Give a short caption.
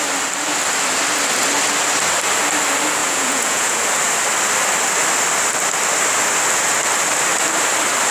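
Heavy storm rain pouring onto flooded ground and standing water, a dense steady hiss.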